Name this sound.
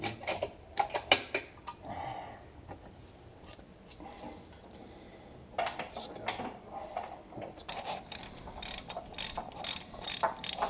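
bottle jack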